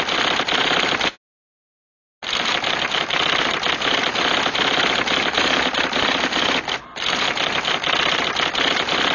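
Typewriter keys clacking in a fast, continuous run of keystrokes. It stops dead for about a second near the start, then types on.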